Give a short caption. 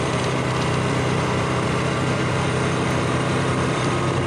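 ATV engine running at a steady pitch as the quad rides along a gravel road.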